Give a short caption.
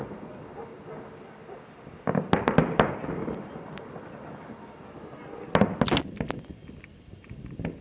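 Fireworks salute.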